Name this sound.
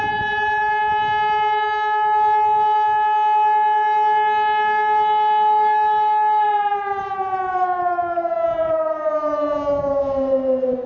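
siren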